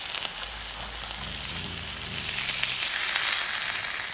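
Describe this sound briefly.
Thick ribeye steak sizzling in a pan over a wood fire, a steady hiss.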